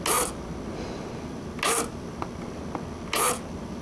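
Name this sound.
RC tank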